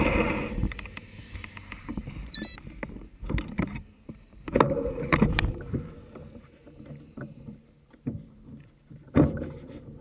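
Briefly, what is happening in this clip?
Rumble of wind and road noise with scattered knocks and rattles from a mountain bike riding downhill on a paved alpine road.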